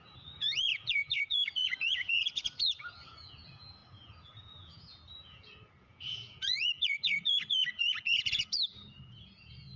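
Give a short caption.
Oriental magpie-robin singing.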